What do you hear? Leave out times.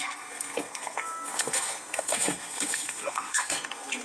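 Prairie dogs scuffling and wrestling in a plastic tub of sand, their claws scrabbling and scratching, with irregular clicks and knocks against the tub.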